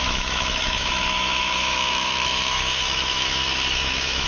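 Cordless impact wrench hammering steadily on a scooter's CVT primary pulley nut without breaking it loose: the nut is over-torqued and the impact wrench isn't strong enough for it.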